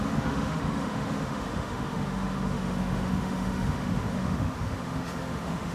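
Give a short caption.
Diesel engine of a JCB 3DX backhoe loader running as the machine moves.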